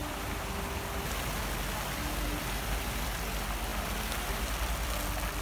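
Fountain jets splashing steadily into a shallow pool, an even rush of falling water, with a low rumble and faint voices underneath.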